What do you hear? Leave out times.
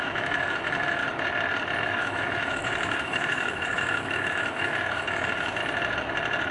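Small bench drill press motor running steadily with a constant whine.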